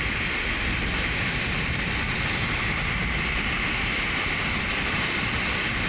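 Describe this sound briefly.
Sea surf breaking and foaming against the rocks below, a steady rushing hiss that swells and eases slowly, with wind rumbling on the microphone.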